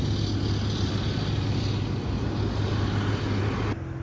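Suzuki V-Strom 250 SX's single-cylinder engine running steadily at highway speed, with wind rush over it. About four seconds in the sound cuts off suddenly to a quieter steady hum.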